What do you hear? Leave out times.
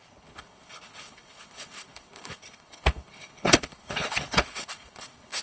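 Scattered clinks and knocks of iron pottery-wheel parts being handled and set down on a steel workbench, a few with a short metallic ring.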